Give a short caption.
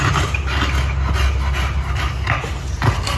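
A dog in labour panting over a steady low hum.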